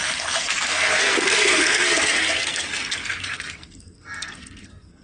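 Water and soaked chana dal poured from a bowl into a large empty aluminium pot, the water gushing and splashing into the pot. The pour is loudest in the middle and dies away about three and a half seconds in.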